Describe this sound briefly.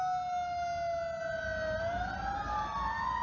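Fire truck siren wailing.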